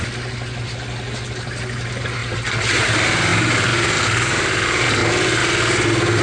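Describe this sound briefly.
Motor-driven stirrer running with a steady low hum as it churns ore slurry in a plastic barrel.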